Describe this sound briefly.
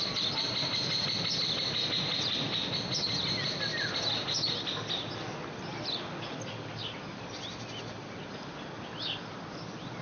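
Small songbirds calling and singing.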